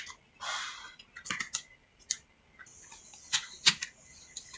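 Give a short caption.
Small, light clicks and taps of a MacBook Air logic board and its heat sink being handled and seated in the aluminium case.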